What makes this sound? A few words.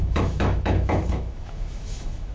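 knocking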